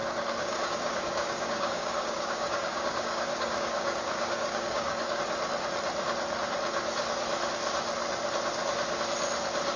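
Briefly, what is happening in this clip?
Bridgeport milling machine running steadily, its spinning cutter head taking a light facing cut across a thin plastic part held down on a vacuum chuck: a constant machining hum with a few steady tones.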